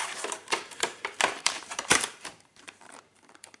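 Clear plastic blister packaging crinkling and crackling as it is handled, a dense run of sharp crackles that thins to a few light ticks after about two seconds.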